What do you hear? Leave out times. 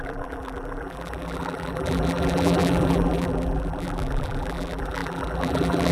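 Scania 770 hp 16-litre V8 diesel engine idling with a steady hum.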